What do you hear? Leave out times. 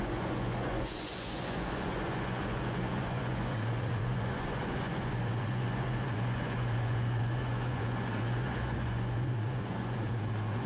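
CrossCountry Voyager diesel multiple unit's underfloor diesel engines running with a steady low hum as the train draws in and stands at the platform.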